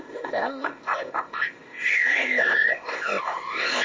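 Baby laughing: a run of short, quick giggles, then louder high-pitched squeals of laughter from about two seconds in.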